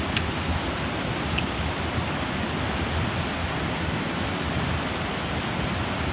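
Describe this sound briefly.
Steady rain falling on the forest, an even hiss with a few faint clicks.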